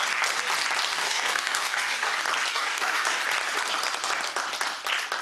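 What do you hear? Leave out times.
Audience applause.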